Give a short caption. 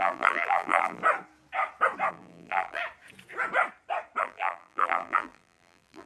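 A litter of young hunting-dog puppies yapping and barking in rapid, overlapping, high-pitched bursts as they bay at a water buffalo.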